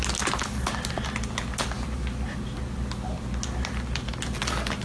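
A water-filled plastic fish shipping bag crinkling as it is handled and lifted from a foam-lined box, heard as a scatter of light clicks and taps, densest in the first second.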